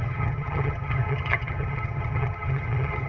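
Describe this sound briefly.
Wind rushing over the microphone of a bike-mounted camera, with tyre and road noise from a road bicycle descending at speed.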